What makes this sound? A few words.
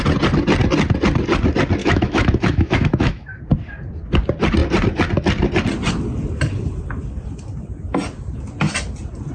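cleaver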